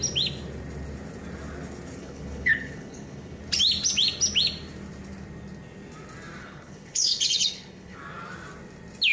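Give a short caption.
Orange-headed thrush singing.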